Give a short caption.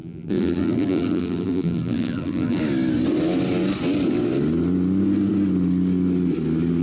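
Off-road dirt bike engines revving hard under load on a steep rocky climb, the pitch repeatedly rising and falling as the throttle is worked.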